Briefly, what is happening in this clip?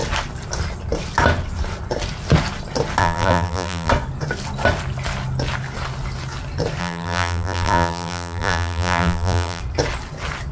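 Gloved hand tossing wet, seasoned julienned radish in a stainless steel bowl: soft irregular squelches and clicks.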